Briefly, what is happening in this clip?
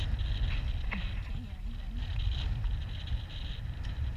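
Wind buffeting the microphone of a camera mounted on a moving rowing shell: a steady low rumble.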